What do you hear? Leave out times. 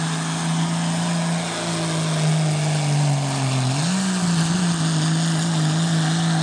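Diesel pickup truck engine running hard under load while pulling a weight sled, a loud steady drone.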